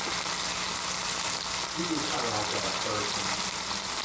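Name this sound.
frying steak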